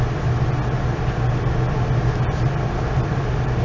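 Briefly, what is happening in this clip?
Steady background hum and hiss: a constant low hum under an even hiss, with no clear events.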